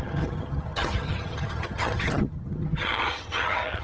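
Handling noise from a handheld camera being swung around: a low rumble with a few knocks, then a short rustle about three seconds in.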